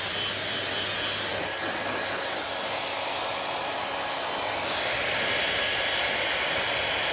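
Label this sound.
hair dryer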